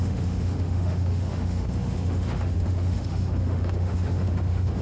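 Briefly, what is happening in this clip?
Motorboat engine running steadily at cruising speed, a constant low drone under the rush of wind and churning water from the wake.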